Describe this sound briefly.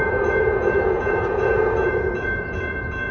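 The horn of a Norfolk Southern intermodal train led by two GE AC44C6M locomotives sounds the grade-crossing signal as it approaches: long, long, short, long.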